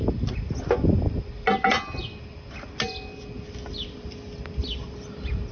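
Welded aluminum cans handled and knocked against a steel angle iron: two sharp ringing clinks close together about one and a half seconds in and another about a second later, over low handling rumble. Short falling bird chirps repeat in the background.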